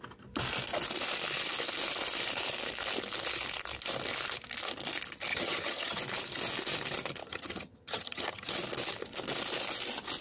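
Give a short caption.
Thin clear plastic packaging being handled: a few short rustles and taps.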